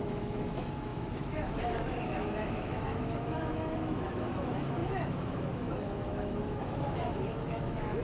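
Moving bus heard from inside the cabin: steady engine and road rumble, with indistinct passenger chatter over it.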